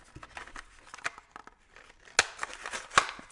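A plastic blister pack of markers being opened by hand: plastic crinkling and crackling, with two sharp snaps in the second half as the pack gives way.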